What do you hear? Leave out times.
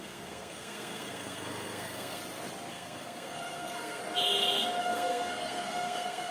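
Busy background ambience: indistinct voices over a low rumble.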